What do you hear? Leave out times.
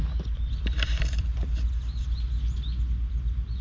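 Wind buffeting the camera microphone as a steady low rumble, with small birds chirping again and again in the background.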